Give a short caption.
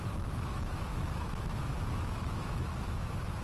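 Steady road noise of a car driving along a highway, a constant deep rumble with tyre and wind hiss over it.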